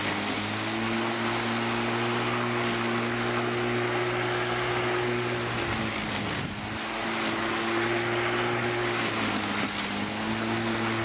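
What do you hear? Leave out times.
Bosch Rotak 34R corded electric rotary mower's 1300 W motor running.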